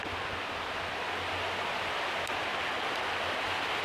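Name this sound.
river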